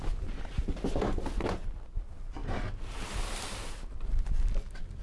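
Wooden chair frame being handled and turned upside down on a workbench: a few wooden knocks, then a rubbing noise about a second long as it is set down on a padded mat.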